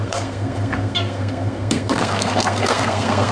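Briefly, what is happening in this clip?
Chicken pieces cooking in spiced curry sauce in a pot, a faint sizzle and bubble, with scattered clicks and scrapes of a spoon against the pot.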